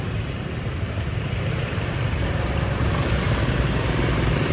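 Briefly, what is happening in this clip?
City street traffic.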